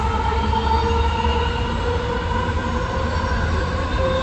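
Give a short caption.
AirTrain JFK people-mover car (Bombardier ART with linear induction motors) running on its elevated guideway, heard from inside the car. A steady low rumble of wheels on rail sits under several whining tones that slowly rise in pitch as the train gathers speed.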